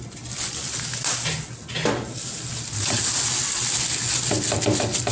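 Thin plastic glove crinkling and rustling as a hand rubs salt and pepper into a raw boneless milkfish on a plate. It starts as scattered crackles and becomes a dense, continuous crinkling about two and a half seconds in.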